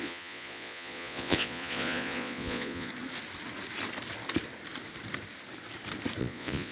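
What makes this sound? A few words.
honeybee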